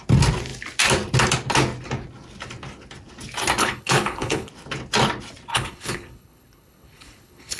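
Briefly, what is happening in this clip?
Screwdriver and gloved hands working a desktop PC's CPU heatsink-fan cooler loose and lifting it off the motherboard: a run of irregular metal-and-plastic clicks, taps and rattles.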